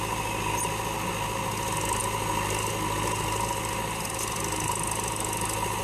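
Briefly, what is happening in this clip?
Diesel engines of farm tractors and a JCB backhoe loader running steadily.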